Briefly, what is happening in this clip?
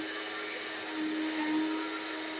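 Surya Flame electric mixer grinder with a stainless steel jar running steadily, grinding a dry load with no water added.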